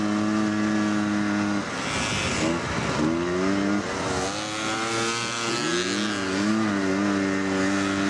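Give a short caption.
Single-cylinder four-stroke engine of a Honda off-road buggy revving hard under load. Its pitch climbs, holds and drops sharply again and again as the throttle is opened and closed over rough ground.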